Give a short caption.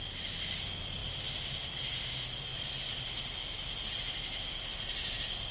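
Steady night chorus of insects, crickets among them: a continuous high-pitched trill over a lower, pulsing layer, with scattered short higher chirps.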